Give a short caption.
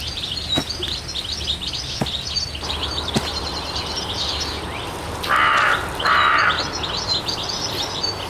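Woodland birdsong: many small birds chirping together.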